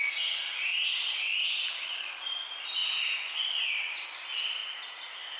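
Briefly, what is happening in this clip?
Many birds chirping and calling over one another in a dense, continuous chorus, with a steady hiss beneath.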